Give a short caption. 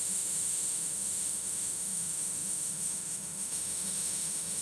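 A faint, steady high hiss, opening with a short click.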